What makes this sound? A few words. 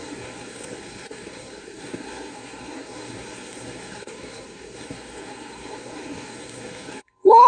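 ship horn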